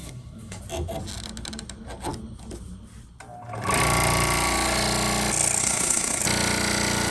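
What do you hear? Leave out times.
Light clicks as a blade is clamped into a scroll saw.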